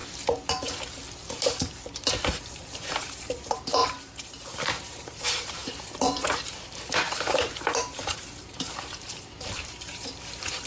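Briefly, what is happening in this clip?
Gloved hands turning and rubbing seasoned beef ribs in a stainless steel bowl.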